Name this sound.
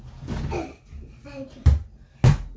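ball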